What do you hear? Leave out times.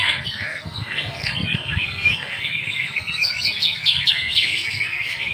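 Many caged canaries singing at once: a dense, continuous chorus of quick overlapping chirps and trills.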